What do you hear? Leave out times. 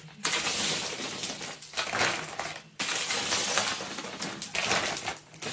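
Hard, dried boilies rattling as they are handled into a plastic bag.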